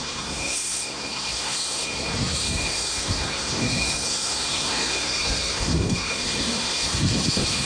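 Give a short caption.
Steam locomotive at a heritage railway.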